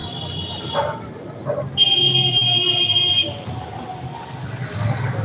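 Vehicle horn honking: a short, fainter toot at the start, then a louder steady honk of about one and a half seconds about two seconds in, over the low rumble of traffic.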